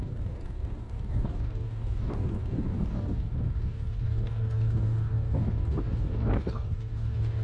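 Steady low hum of a docked boat's engine running, with wind buffeting the microphone and a few short knocks.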